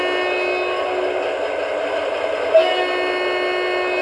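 The sound decoder of a Piko G-scale BR 199 diesel model plays a diesel engine idling through its small speaker. Twice, about three seconds apart, a short horn-like tone sounds, each starting with a sharp click and fading after a second or two.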